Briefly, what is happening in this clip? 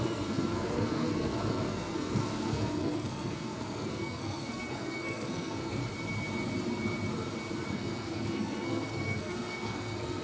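Bearing factory machinery running: automatic bearing-ring grinding machines giving a steady din with several held whining tones, and a few short knocks.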